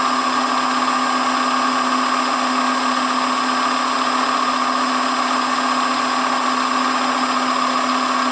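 Chevalier FM-2S vertical milling machine's 3 HP inverter variable-speed head running steadily, spindle turning with the quill on power feed: a steady hum with a higher whine.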